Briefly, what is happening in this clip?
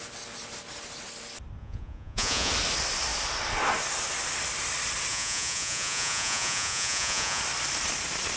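Pressure washer spray hissing steadily on paving, with a steady low hum underneath.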